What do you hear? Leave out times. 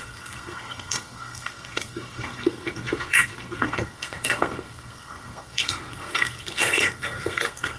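People chewing and biting into sauced fried chicken, with irregular wet chewing and sharp crunches and clicks scattered throughout.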